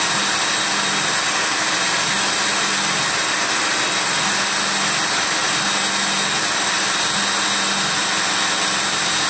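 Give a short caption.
Cordless drill spinning a cloth polishing wheel charged with white compound against a bare aluminum seat post, running steadily at full speed.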